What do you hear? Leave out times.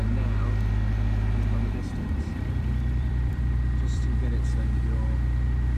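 Mini excavator's diesel engine running loud and steady while digging.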